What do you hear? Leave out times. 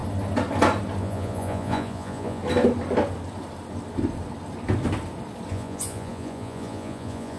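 Scattered knocks and clatters of kitchen handling: a cupboard door being shut and things being set down.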